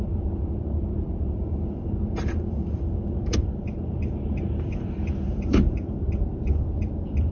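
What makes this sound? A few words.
car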